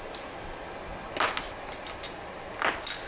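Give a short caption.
A handful of light clicks and taps of small hand tools being set down and picked up on a workbench mat.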